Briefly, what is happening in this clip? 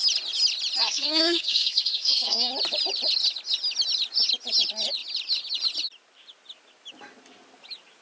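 A flock of chickens: a dense chorus of short high peeping calls.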